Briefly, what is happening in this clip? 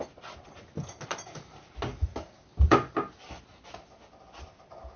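Irregular thumps and knocks of a small toy basketball bouncing on the floor and hitting the door and a mini over-the-door hoop, along with the shooter's movements.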